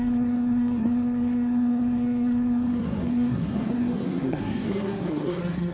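Electric guitar noise drone: several steady tones held together over a hiss, one strong middle tone cutting out near the end just after a single click. Heard from inside a toilet stall.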